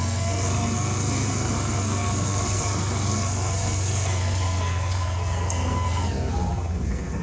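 Motorcycle engine running steadily while riding, its note easing off near the end.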